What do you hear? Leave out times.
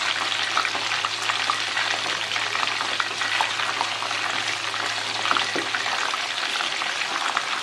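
Chicken drumsticks deep-frying in a stainless steel pot of hot oil: a steady crackling sizzle.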